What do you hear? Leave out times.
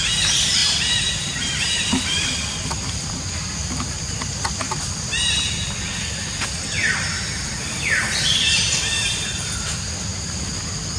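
Outdoor woodland ambience.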